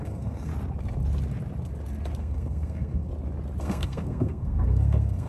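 Off-road truck driving slowly over a rough trail: a low engine and tyre rumble that swells twice, with scattered crunches and knocks.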